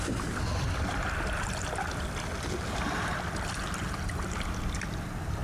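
Water swishing and dripping as a wooden paddle is worked beside a small boat, with a few light drips and splashes, over a low rumble of wind on the microphone.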